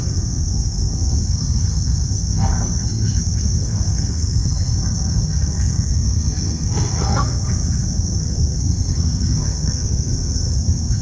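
Geese honking, three short calls a few seconds apart, over a steady high-pitched chirring of crickets.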